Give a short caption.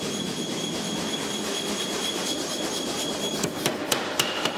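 Power hammer running with a fast, steady clatter of blows as a hot steel knife blank is forged under it.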